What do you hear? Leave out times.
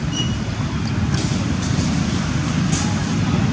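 Steady outdoor background noise with a low rumble.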